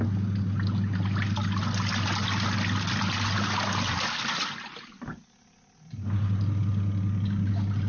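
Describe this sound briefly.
Mika 6 kg semi-automatic top-load washing machine agitating a rinse load. The motor hums and the water sloshes in the tub.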